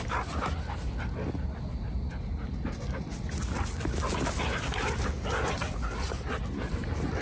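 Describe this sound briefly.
Wolfdogs panting as they play together.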